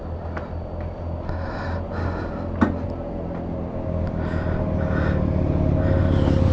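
Motorcycle engine running at low, steady revs, slowly growing louder toward the end.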